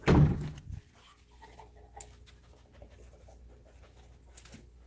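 A short, loud thud with a rushing tail about a third of a second in, then faint sniffing and scuffling of a searching detection dog's paws and nails among cardboard boxes.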